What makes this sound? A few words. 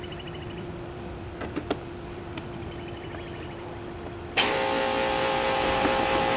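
drill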